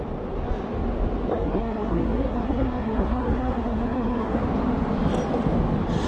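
Steady low rumbling background noise with hiss over it, and a brief higher hiss about two-thirds of the way through.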